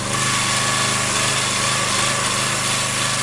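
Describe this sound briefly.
Small gas engine of a log splitter running steadily while the splitter forces a wedge through big rounds of oak, the wood creaking and cracking as it parts.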